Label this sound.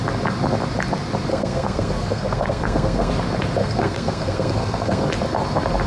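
boiling liquid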